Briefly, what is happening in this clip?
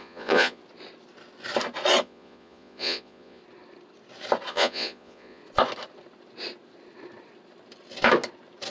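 Kitchen knife slicing a red bell pepper on a wooden cutting board: a dozen or so irregular cuts, each ending in a sharp knock of the blade on the wood, with quiet gaps between.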